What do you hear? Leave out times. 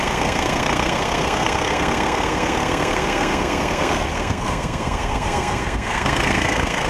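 Racing kart engine heard close up from onboard at full race pace, its pitch repeatedly winding up along the straights and dropping back as the throttle comes off for corners.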